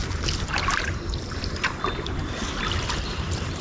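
Water lapping against the hull of a drifting boat, with a few small splashes and clicks over a low, steady rumble of wind and moving water.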